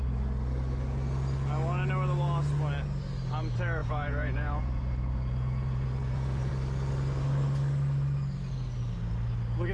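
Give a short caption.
Semi truck's diesel engine heard from inside the cab, pulling through the gears as it accelerates. The engine note climbs, drops at each upshift and climbs again, several times over.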